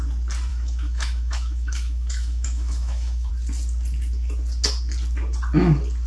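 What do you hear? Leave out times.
Close-up mouth sounds of a person biting into and chewing a Philly cheesesteak sandwich: soft wet smacks and clicks.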